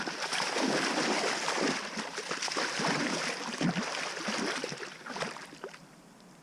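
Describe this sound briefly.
Atlantic salmon thrashing in a landing net in shallow river water.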